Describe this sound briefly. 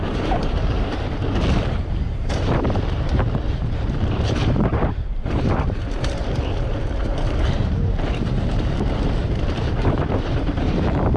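Wind buffeting the microphone of a camera on a mountain bike riding a wet trail, over a steady rumble of tyres on the ground, with frequent knocks and rattles from the bike on rough terrain.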